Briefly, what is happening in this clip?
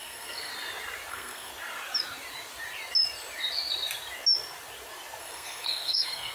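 Kingfisher calling.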